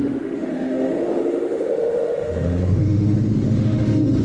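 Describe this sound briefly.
Ford Mustang's engine and exhaust running with a deep rumble as the car drives.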